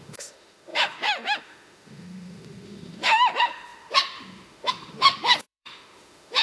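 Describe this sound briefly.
Two dogs, a German Shepherd and a smaller fluffy dog, play-fighting: a string of short high barks and yelps in irregular bursts, with low growling between them.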